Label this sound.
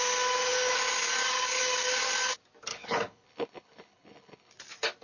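power tool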